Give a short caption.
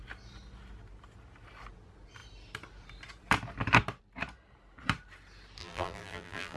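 Planner Punch Board's plastic handle pressed down to punch a hole through a sheet of paper.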